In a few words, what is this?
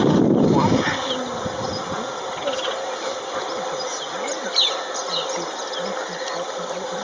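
insects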